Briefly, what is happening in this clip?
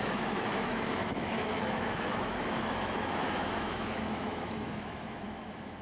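Pacer two-car diesel railcar running along the line, its diesel engine giving a loud, steady drone.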